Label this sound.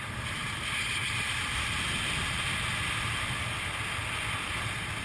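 wind noise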